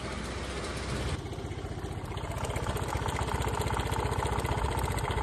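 PGO J-bubu scooter's single-cylinder four-stroke engine idling with an abnormally loud noise, which the mechanic suspects comes from a failing cam chain tensioner. It grows a little louder from about one and a half seconds in.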